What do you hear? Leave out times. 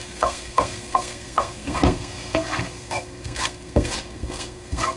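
Wooden spatula stirring and scraping eggs as they scramble in a nonstick frying pan, with a faint sizzle.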